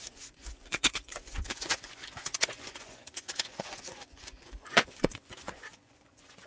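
Cardboard mailer box being opened by hand: faint rustling and scraping of cardboard with scattered small clicks, and two sharper snaps about five seconds in.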